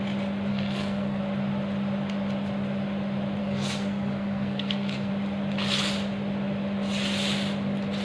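A hand pressing and raking through a heap of crushed gym chalk powder on plastic sheeting, giving four or five soft crunching rustles a second or two apart, over a steady low hum.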